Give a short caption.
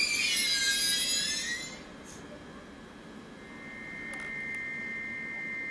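SNCF Z 27500 (Bombardier AGC) electric multiple unit braking into a station.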